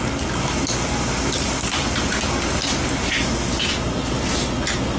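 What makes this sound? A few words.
eating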